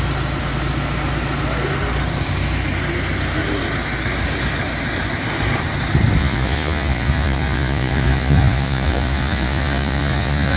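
A stopped van's engine idling steadily, with a few short louder bumps after the middle.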